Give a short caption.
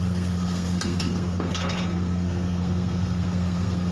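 Steel ladle stirring chicken lollipops in thick, sizzling gravy in an iron wok, with a few scraping clinks of the ladle against the pan. A steady low hum runs underneath.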